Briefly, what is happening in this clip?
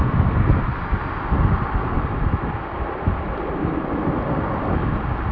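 Steady wind rush on the microphone and tyre noise on asphalt from a Teverun Fighter Supreme 7260R electric scooter riding along.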